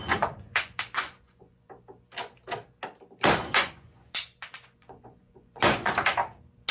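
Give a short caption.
A run of sharp clicks and knocks from glued wooden test blocks being loaded into a shear tester with a hydraulic bottle jack and broken.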